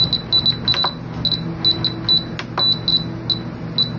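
Spektrum DX6i radio transmitter beeping as its menu settings are scrolled through: a run of short, high beeps at irregular spacing, several a second at first, then slower, with a few sharp clicks.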